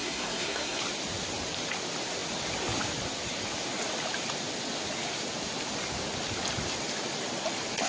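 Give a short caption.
Shallow rocky stream running with a steady hiss.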